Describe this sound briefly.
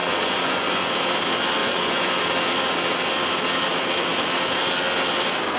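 Johnson 60 hp two-stroke outboard running steadily at high speed, around 5000 rpm at wide-open throttle, over the rush of water and wind.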